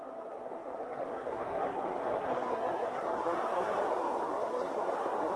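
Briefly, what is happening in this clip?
A steady rushing noise with no distinct tone.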